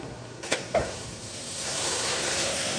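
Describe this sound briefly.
Hot oil with browned garlic poured into a pot of chilli sauce as a tadka, sizzling hard.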